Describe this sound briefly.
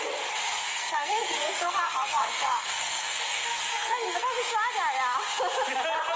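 Handheld hair dryer running steadily while a stylist blow-dries and brushes hair, a constant even rush of air.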